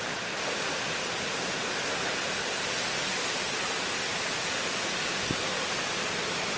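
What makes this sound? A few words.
rain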